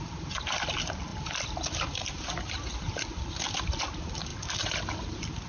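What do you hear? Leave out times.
Hoe chopping and scraping into wet mud, with irregular sharp strikes and the squelch and slosh of muddy water as the soil is dug and pulled out by hand.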